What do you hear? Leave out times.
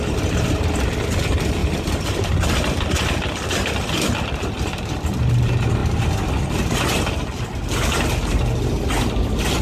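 Live ambient noise of walking through a supermarket's entrance vestibule.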